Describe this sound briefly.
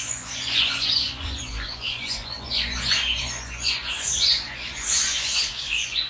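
A flock of goldfinches and canaries chirping and twittering, many short high calls overlapping without pause, over a steady low hum.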